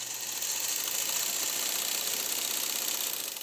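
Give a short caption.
Vigorelli sewing machine with an all-iron mechanism running at speed and sewing a newly selected stitch pattern.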